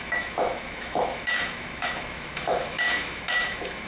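Muddler knocking against the bottom of the glass half of a cocktail shaker while crushing fresh honeydew melon cubes, about two uneven strokes a second. The glass rings briefly with each knock.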